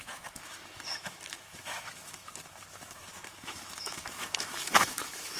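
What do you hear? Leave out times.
A horse's hooves striking the arena surface in the regular beat of a trot.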